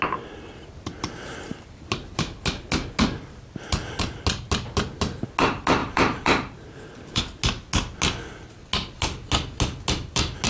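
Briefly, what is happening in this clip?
A light hand hammer striking the hot tapered tip of a steel rod on the anvil, curling it into a small scroll.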